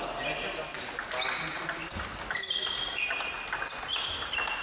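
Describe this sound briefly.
Table tennis balls clicking off bats and tables, irregular hits from several tables at once, with voices talking in the hall.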